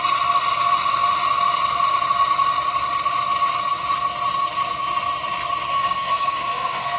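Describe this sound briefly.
Water-fed cup grinding wheel grinding the bevel of a yanagiba sashimi knife, a steady wet hissing grind over a constant high machine whine. The steel is being ground to widen and set the edge bevel.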